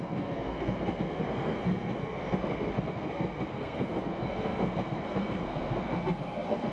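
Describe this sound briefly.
London Underground 1992 Stock train pulling away from the platform, its motors whining with a pitch that slowly rises as it gathers speed. Under the whine is a steady rumble and clatter of wheels on rail.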